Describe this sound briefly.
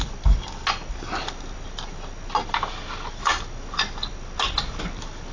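Scattered clicks and light knocks of a bracket and its wiring being handled and fitted back into place on top of an engine.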